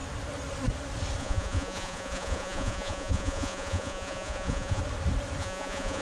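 Honey bees buzzing steadily over the frames of an opened nuc hive, with a single sharp knock about half a second in.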